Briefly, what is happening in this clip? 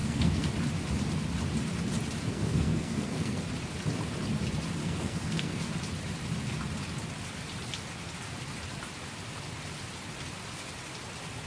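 Steady heavy rain falling, with two rolls of thunder.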